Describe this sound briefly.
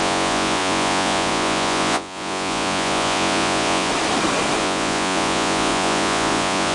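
Whitewater creek rushing steadily, a continuous even roar.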